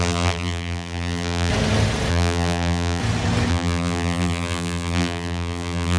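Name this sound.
race car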